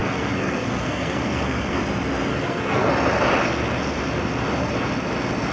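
Oxy-fuel brazing torch hissing steadily as its flame heats a torque converter turbine's blades while silicon bronze rod is melted in, the hiss growing louder for under a second about two and a half seconds in.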